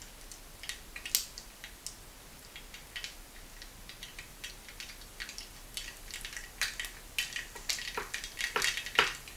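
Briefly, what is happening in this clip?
Small seeds, mustard seeds by the look, spluttering in hot oil in a pan: scattered pops and crackles over a faint sizzle.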